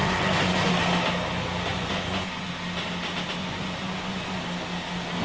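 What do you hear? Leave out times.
Steady machinery hum and rushing water noise inside the carbon hull of a Volvo Ocean 65 racing yacht under way.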